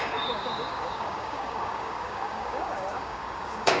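Football match on an artificial pitch: distant players' voices and calls throughout, with two sharp knocks of the ball being kicked, one right at the start and a louder one near the end.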